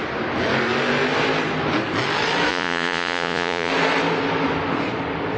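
Son-uva Digger monster truck's supercharged engine revving hard as the truck drives across the dirt arena floor, its pitch dipping and then climbing again.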